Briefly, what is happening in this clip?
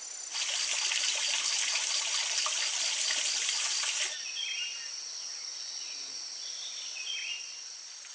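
Outdoor rural ambience with steady high insect tones.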